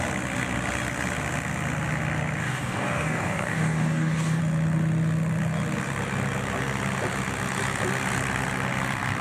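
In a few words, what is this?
tractor engine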